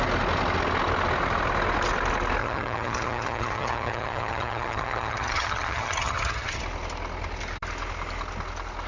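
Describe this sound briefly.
Snow plough truck's engine running with a steady low rumble.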